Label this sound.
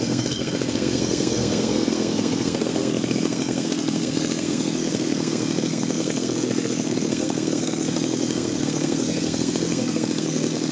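brush cutter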